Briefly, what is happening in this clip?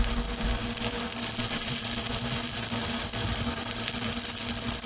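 Breaded mangrove snapper fillets pan-frying in shallow oil: a steady sizzle with dense fine crackling of popping oil.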